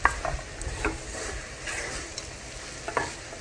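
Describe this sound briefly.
Wooden slotted spatula stirring and scraping a dry, crumbly poha mixture in a speckled stone-coated nonstick pan, with irregular sharp knocks of the spatula on the pan over a faint sizzle.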